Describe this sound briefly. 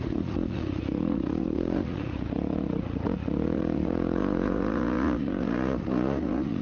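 Dirt bike engine running hard under constant throttle changes, its pitch rising and falling over and over.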